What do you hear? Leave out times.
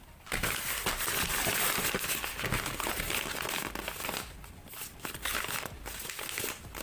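Hand-made paper blind bags crinkling and rustling as they are handled, a dense run of irregular paper crackles.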